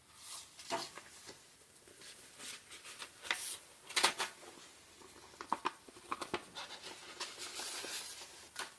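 Paper handling: a stiff card mailer and its paper contents rustle, crinkle and tick in irregular short bursts as they are opened and slid apart, loudest about halfway through.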